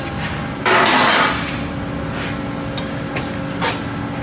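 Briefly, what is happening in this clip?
Steel open-end wrench clinking and tapping against the metal lock nuts and fittings of the machine's linkage eye bolts: a scatter of sharp metallic clicks.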